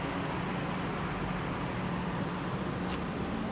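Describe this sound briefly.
Steady hum of vehicle engines and road traffic, with low engine tones that rise and fade now and then, and a few faint ticks.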